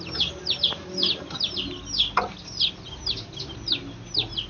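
Young poultry peeping over and over: short, high, falling peeps, about two to three a second. A single short knock comes about two seconds in.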